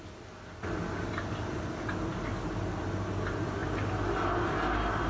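Someone eating from a plate: a few faint clicks of a fork against the plate, and chewing. Under it is a steady hiss and low hum that jumps up in level about half a second in.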